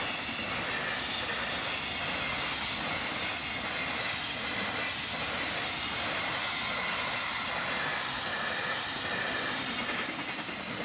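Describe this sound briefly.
Freight train passing a level crossing at speed.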